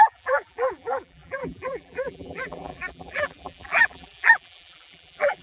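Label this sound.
dog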